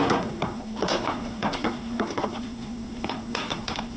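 A plastic instrument cassette clicking and knocking as it is handled and set down on a plastic tray: a quick run of sharp clicks at the start, more about a second in, and a few lighter taps near the end, over a steady low equipment hum.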